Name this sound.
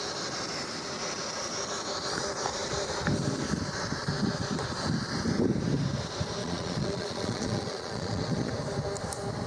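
train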